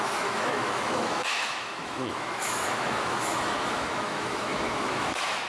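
A baseball bat striking a ball twice, sharp cracks about a second in and again near the end, over steady background noise.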